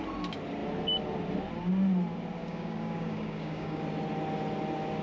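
Telehandler's diesel engine running, heard from inside the cab while the machine drives with a load, with a brief surge in engine note about two seconds in. A short high beep sounds about a second in.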